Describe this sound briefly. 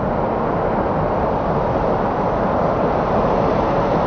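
Jet engines of a twin-engine widebody airliner climbing out after take-off.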